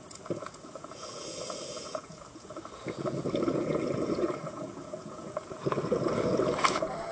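Muffled water noise picked up by a camera underwater: an uneven sloshing and bubbling hiss with scattered small clicks.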